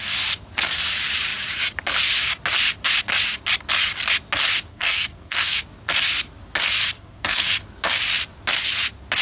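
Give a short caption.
A paint-loaded pine-needle brush swishing and dabbing against paper.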